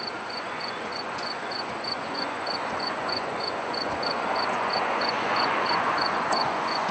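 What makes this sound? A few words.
insect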